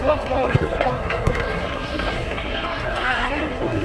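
Overlapping, indistinct voices of players and spectators calling out across an indoor soccer field, with a couple of short sharp knocks about one and one and a half seconds in.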